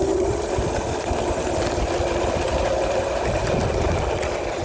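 iSinwheel S9 Max electric scooter under way, its hub motor giving a steady whine over the rumble of tyres and wind. A single sharp knock comes near the end.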